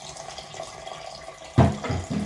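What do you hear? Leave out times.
Blended ginger juice pouring from a blender jar through a mesh strainer into a plastic pitcher, a steady trickle of liquid.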